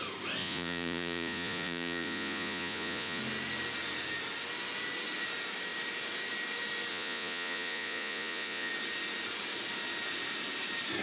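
Corded electric drill running steadily at full speed as it bores through a metal mounting plate, then released near the end, its whine falling as the motor spins down.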